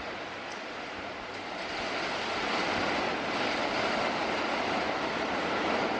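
Heavy rain falling, a steady hiss that grows louder about two seconds in.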